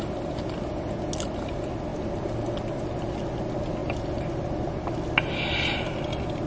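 Steady low rumble of a car's idling engine and ventilation, heard inside the cabin, with a brief faint rustle about five and a half seconds in.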